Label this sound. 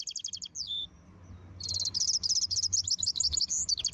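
finch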